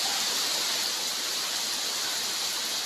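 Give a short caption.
Heavy rain pouring steadily onto a wet yard, a loud, even hiss that doesn't let up.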